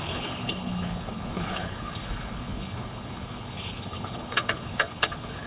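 Small metal clicks of needle-nose pliers working at a retaining clip inside a Turbo 400 transmission's case: one about half a second in, then a quick run of four near the end, over a steady hiss.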